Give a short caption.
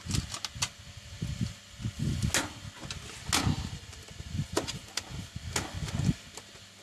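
Hard plastic WiFi router case being handled on a table while its screws are driven back in with a screwdriver: scattered sharp clicks and knocks, a few of them loud, over low rubbing and shuffling.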